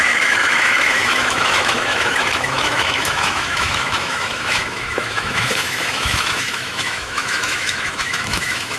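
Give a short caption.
Battery-powered Plarail toy train running on plastic track: a steady motor whine with rattling and clicking of the wheels and coupled cars over the track joints.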